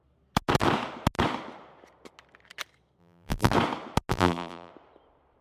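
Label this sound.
pistol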